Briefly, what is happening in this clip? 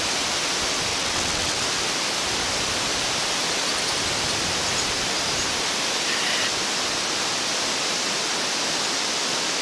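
Waterfall of many thin streams falling down a rock face, a steady rushing hiss.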